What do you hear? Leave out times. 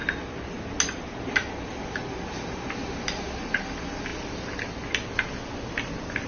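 Metal spoon clinking and scraping against a small bowl while stirring cornflour and chili powder into water: scattered light clicks.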